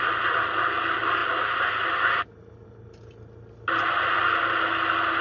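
Two-way radio static: a loud, even hiss from an open transmission that cuts off abruptly about two seconds in, then comes back just as suddenly about a second and a half later.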